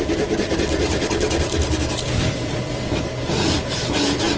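Coloured pencil shading quickly back and forth on paper: a faint, rhythmic scratching of rapid strokes, growing louder near the end.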